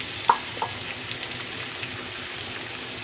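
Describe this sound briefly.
Shredded chicken breast sizzling in a nonstick frying pan.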